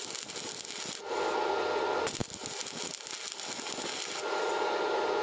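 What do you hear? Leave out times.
Stick-welding (MMA) arc crackling and sizzling steadily as the electrode burns.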